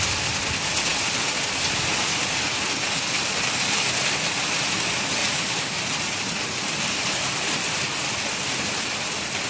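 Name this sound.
rain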